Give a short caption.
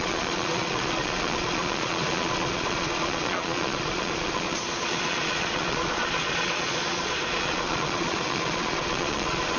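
Vertical belt sander running with a steady motor hum, while the steel of a chainsaw bar is ground against the moving abrasive belt.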